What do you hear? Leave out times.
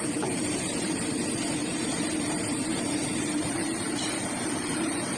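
Chopped onion sizzling in hot oil in a pot, a steady hiss.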